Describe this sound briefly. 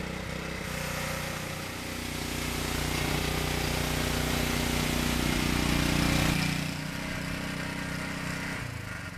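Motor of a power sprayer running steadily under load while its wand sprays the siding, a low hum with a hissing spray on top, its pitch shifting a little now and then.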